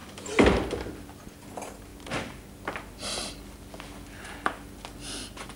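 A heavy thump about half a second in, followed by a few soft rustles and a sharp click, over a steady low hum.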